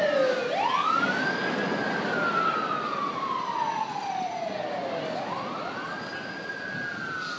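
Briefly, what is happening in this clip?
Emergency vehicle siren on wail. Each cycle rises quickly.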